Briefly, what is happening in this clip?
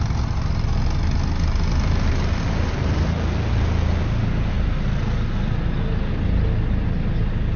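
A vehicle's engine running at low speed, heard from inside the cab as a steady low rumble.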